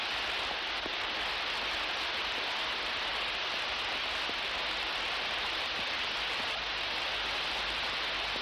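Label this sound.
rain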